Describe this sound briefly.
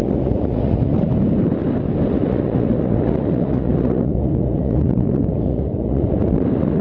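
Wind buffeting an action camera's microphone in paraglider flight through strong, turbulent wind: a loud, steady low rumble of rushing air.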